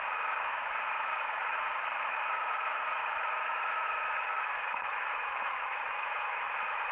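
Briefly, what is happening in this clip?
Honda CRF 250L's single-cylinder four-stroke engine running at a steady pace on a dirt track, heard thin and muffled with no low end.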